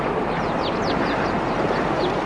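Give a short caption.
A flock of small birds chirping busily.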